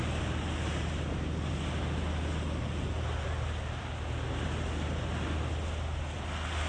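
A boat's engine drones steadily while it is underway, with water rushing past the hull and wind buffeting the microphone.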